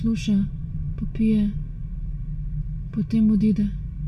judge tower, Maribor - poem
reading performance with found objects - glass bowls - voice